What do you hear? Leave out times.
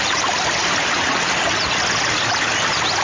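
Steady rush of flowing stream water, with scattered high, thin chirps and a few short trills from small songbirds.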